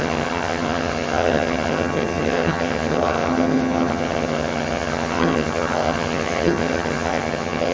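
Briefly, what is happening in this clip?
Handheld hair dryer blowing steadily while a barber styles a customer's hair.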